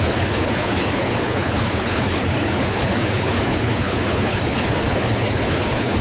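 Niagara Falls: a steady, unbroken rush of water plunging over the falls, with a deep rumble underneath.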